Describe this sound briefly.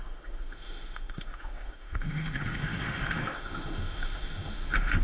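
Scuba diver breathing through a regulator underwater.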